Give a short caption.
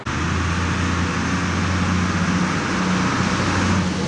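Heavy diesel trucks running, with a steady low engine hum.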